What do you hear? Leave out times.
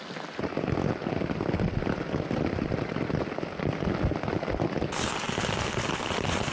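Steady rain falling on a poncho shelter and wet leaf litter.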